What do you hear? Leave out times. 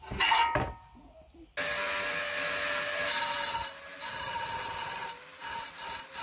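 Sharp metal clicks and scrapes as a flat hand tool pries at a latch on an old metal ship's lamp.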